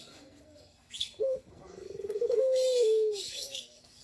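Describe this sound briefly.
Male ringneck dove (puter) cooing in its perched display. It gives three long rolling coos that rise, hold a note and drop away, with short single coos between, and a hissy higher sound over some of the coos.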